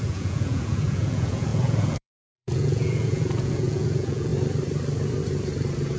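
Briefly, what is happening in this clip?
A motor vehicle engine running steadily, a continuous low hum.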